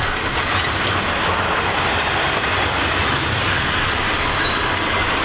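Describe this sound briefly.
Double-stack intermodal freight train's well cars rolling past: a steady noise of steel wheels running on the rails, with some clatter.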